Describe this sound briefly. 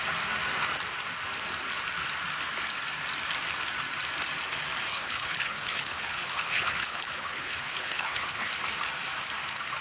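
Model diesel locomotive's ESU sound decoder playing a steady diesel engine sound through a small onboard speaker, with fine steady ticking from the model train's wheels on the track.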